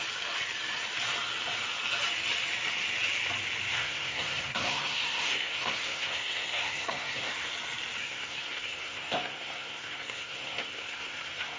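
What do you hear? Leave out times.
Chicken pieces sizzling as they fry in a wok, with a metal spatula scraping and clicking against the pan as they are stirred.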